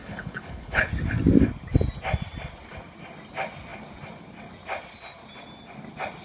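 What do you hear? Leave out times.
Gn15 model train running on its track loops.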